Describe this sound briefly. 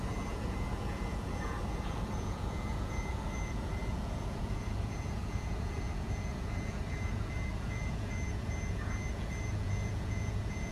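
Airport apron noise heard through terminal glass: a steady low rumble of ground equipment, with a continuous rapid high-pitched beeping from a vehicle's reversing alarm.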